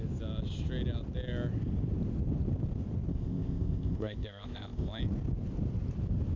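Gale-force wind blasting across the microphone: a loud, unbroken low rumble with no let-up, mixed with the wash of wind-driven chop.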